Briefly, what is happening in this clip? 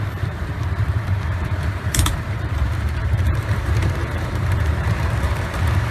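00 gauge model train running along the layout's track with a steady low hum and rattle of motor and wheels.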